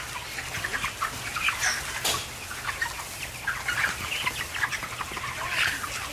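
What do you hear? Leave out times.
A house full of Cobb-500 broiler chickens, dense and continuous chirping and clucking, over a steady low hum.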